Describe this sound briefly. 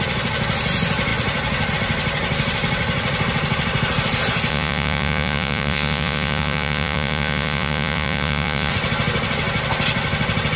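Engine idling steadily.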